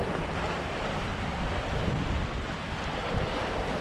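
Sea surf washing over the rocks at the foot of a cliff, a steady rushing wash, with wind buffeting the microphone.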